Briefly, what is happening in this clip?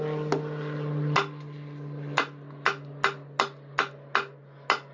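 Restored antique butcher's cleaver chopping through a melon and striking the wooden block beneath it: a series of sharp, irregular chops.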